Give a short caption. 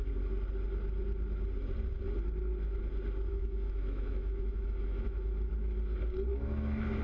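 A tuned 40 hp Yamaha two-stroke outboard running a RIB at high speed, loud and continuous over a heavy low wind rumble.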